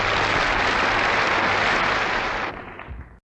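Audience applauding on an old vinyl record, then fading out about two and a half seconds in and cutting to dead silence just before the end.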